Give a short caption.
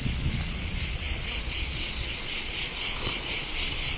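A chorus of summer insects chirring steadily, a high, fast-pulsing trill that never lets up, over a low, shifting rumble.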